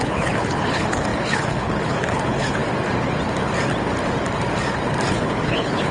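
Steady rushing wind noise on the microphone, with a few faint short high chirps here and there.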